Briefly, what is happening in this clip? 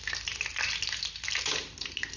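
Hot oil sizzling and crackling in a wok as deep-fried wonton-skin parcels filled with instant noodles are lifted out onto a slotted metal strainer to drain.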